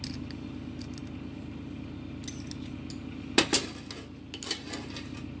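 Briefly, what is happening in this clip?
Steel axle parts and hand tools clicking and knocking on a steel welding table: faint scattered clicks.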